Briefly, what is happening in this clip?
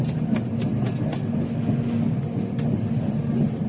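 Steady low rumble of a moving passenger train heard from inside the coach, wheels running on the rails, with scattered light clicks and rattles.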